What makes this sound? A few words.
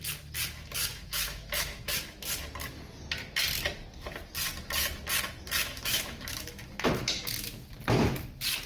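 ratchet wrench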